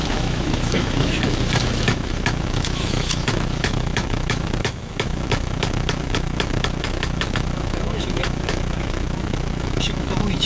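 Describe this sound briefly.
Small hammer driving a ceremonial nail into a banner's wooden flagstaff.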